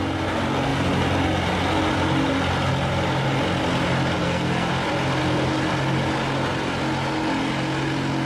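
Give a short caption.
Farmall tractor's engine running steadily under heavy load as it drags a weight-transfer sled in a tractor pull.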